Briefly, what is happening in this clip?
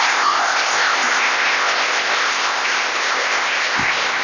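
A large concert audience applauding steadily.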